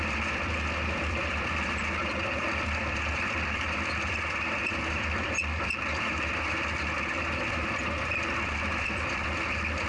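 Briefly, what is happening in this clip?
Off-road race vehicle's engine and drivetrain running under load, heard from inside the cab as a steady loud drone.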